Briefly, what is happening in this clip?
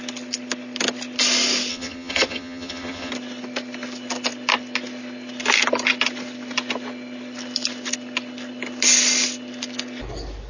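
Cordless drill-driver taking out screws from a printed holder on a CNC machine's side plate: two short runs of the driver.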